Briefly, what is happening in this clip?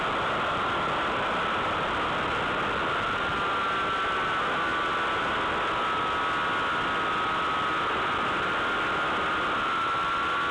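Loud wind roar on a motorcycle-mounted camera at high speed, with the sport bike's engine whining at high revs underneath. The whine holds a steady pitch.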